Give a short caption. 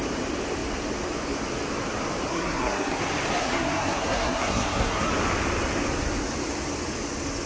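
Distant aircraft engine noise at an air base.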